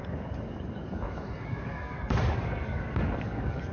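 Aerial fireworks shells bursting: two sharp bangs, the first the louder, about a second apart in the second half, over the low rumble of the ongoing display.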